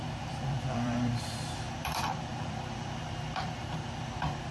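A few sharp clicks and knocks of small hard objects: a quick cluster about two seconds in, then single knocks about a second and a half and two and a half seconds later, over a low steady background hum.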